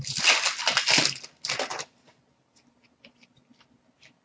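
Wrapper of an Upper Deck hockey card pack being torn open and crinkling for about two seconds, followed by a few faint ticks.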